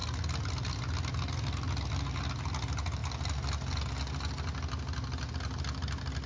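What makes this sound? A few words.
tractor engine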